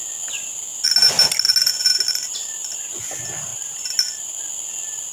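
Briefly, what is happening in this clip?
Steady high-pitched insect chorus.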